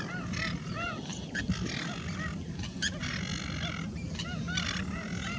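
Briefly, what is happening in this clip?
A flock of waterbirds calling with many short, repeated honking yaps that overlap throughout, over a low steady hum.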